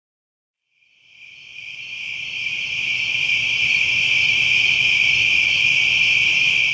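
Steady, high-pitched chirring of a night insect chorus, crickets, fading in about one and a half seconds in and cutting off sharply at the end.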